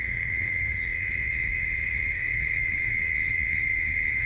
Sound effects > Animals
Iphone recording of little croaking frogs at night in Hawaii. They make a wall of sound. Recorded by me with no filters, processing etc.